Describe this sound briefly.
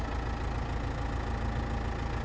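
Case 1490 tractor's four-cylinder diesel engine starting after a few light clicks.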